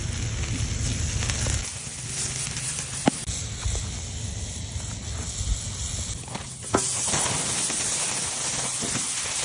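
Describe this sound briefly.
Food frying on a Blackstone flat-top griddle.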